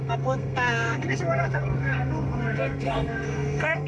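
Car driving on a highway, heard from inside the cabin: a steady low engine and road hum.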